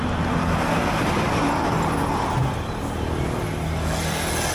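Road traffic: a motor vehicle passes by, its noise swelling about a second in and fading away, over a steady low engine hum.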